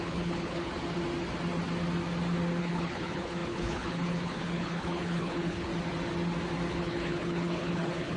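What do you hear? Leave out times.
Ride noise inside a Kawasaki R211A subway car on the move: a steady rush of wheel and track noise under a constant low electric hum.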